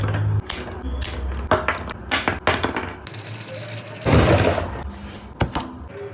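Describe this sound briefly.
Scissors cutting cardboard.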